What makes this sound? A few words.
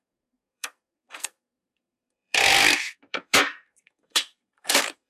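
magnetic balls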